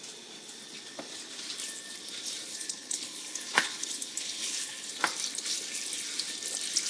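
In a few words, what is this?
frying pan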